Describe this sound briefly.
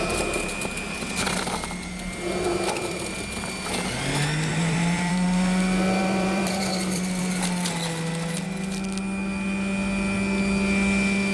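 Centrifugal juice extractor's motor running with a steady hum while hard beetroot pieces are pushed down the feed chute and shredded by the spinning cutter disc, with bursts of crunching as each load is ground.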